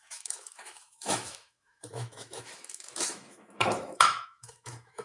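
Paper and tape tearing in a string of short, ragged rips as the sealed end of a cardboard poster mailing tube is torn open, with the two loudest rips about three and a half seconds in.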